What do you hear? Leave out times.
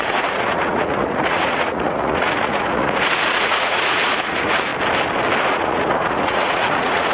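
Steady rush of air over the onboard camera's microphone on a flying FPV Raptor RC plane, a loud even noise with no clear motor tone.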